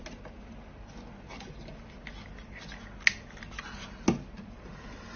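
Small clicks and taps of a screwdriver working the terminals of plastic wall switches, with light handling of wire, and two sharper clicks about a second apart a little past halfway.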